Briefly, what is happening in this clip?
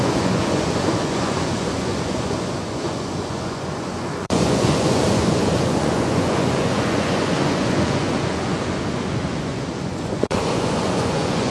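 Ocean waves breaking in shorebreak and surf washing in, a steady rushing that swells as waves crash, with the sound jumping abruptly several times where separate clips are cut together.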